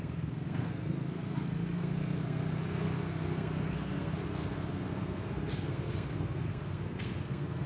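Steady low engine rumble of a motor vehicle running, with a few brief sharp clicks about two-thirds of the way in.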